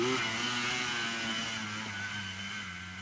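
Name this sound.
ATV engine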